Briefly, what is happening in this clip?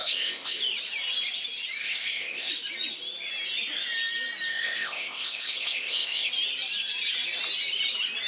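Caged songbirds, oriental magpie-robins (kacer) among them, singing at once in a dense, unbroken chorus of rapid whistles, trills and chirps, high-pitched and without pause.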